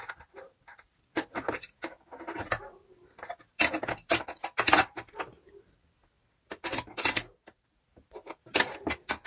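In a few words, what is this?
wrench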